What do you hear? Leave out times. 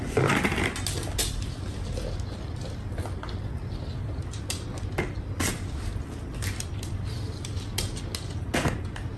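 A small dog pawing and nosing at a plastic basin on a wooden floor.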